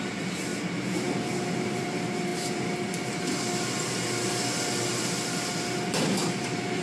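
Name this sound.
car wash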